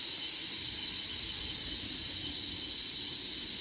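Zip-line trolley running along the steel cable, a steady rushing whir with a thin high whine, mixed with wind rushing over the phone's microphone.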